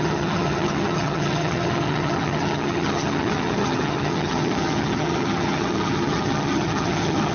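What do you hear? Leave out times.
Caterpillar 330B hydraulic excavator's diesel engine running steadily under load while its demolition grapple works a brick wall, with scattered crunching and clattering of breaking masonry.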